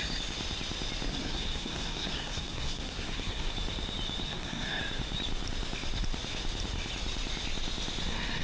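Outdoor background noise: a steady high-pitched whine over a low rumble, with a few faint ticks.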